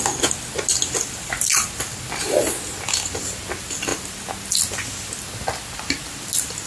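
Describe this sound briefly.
Someone chewing a chocolate-coated crispy bread biscuit close to the microphone, with irregular sharp crunches.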